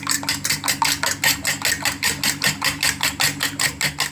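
Raw eggs being beaten by hand in a stainless steel bowl: a utensil clicks rapidly against the metal bowl in an even rhythm, about six or seven strokes a second.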